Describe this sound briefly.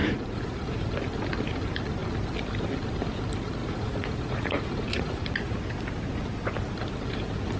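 Close-miked eating sounds: wet mouth clicks and chewing of a chocolate nicecream sundae, with a metal spoon clicking and scraping in the ceramic dish. Scattered sharp clicks over a steady hiss.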